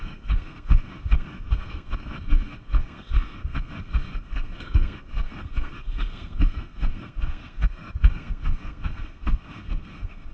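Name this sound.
footsteps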